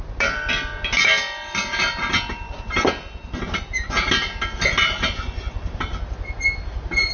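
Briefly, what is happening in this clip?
Metal clinks and knocks as the small fittings of a jet-engine afterburner torch igniter are handled and fitted against the igniter body by hand. The clinks are irregular.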